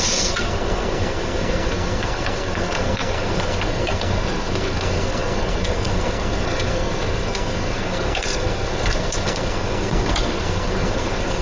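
A brief rustle, then scattered light clicks and scrapes of a hand tool working a small metal radio part clean, over a steady low electrical hum.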